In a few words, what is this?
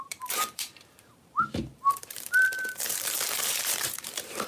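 whistling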